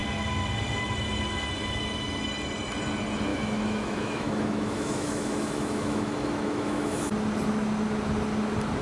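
CP suburban electric multiple unit moving through the station: wheel and track noise under a steady electric traction whine. The sound drops out for an instant about six and a half seconds in, and near the end a whine rises in pitch as a train picks up speed.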